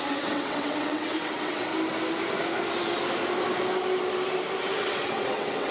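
A Keihan 2400 series electric train pulling out of the station and accelerating. A steady whine from its motors and gears slowly rises in pitch over the rolling noise of the cars.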